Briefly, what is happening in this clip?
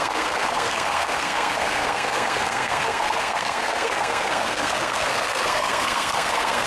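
Brook rushing and babbling over stones.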